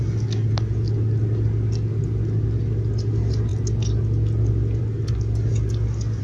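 Kittens eating porridge from a tray, with a patter of small wet clicks from their chewing and lapping, over a steady low hum.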